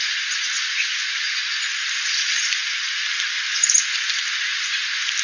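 Small songbirds giving short, high chip calls over a faint hiss, with one louder double chip about four seconds in.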